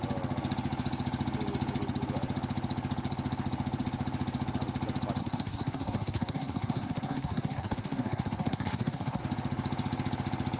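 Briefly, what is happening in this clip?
Engine driving a brick-making machine running steadily with a constant mechanical hum.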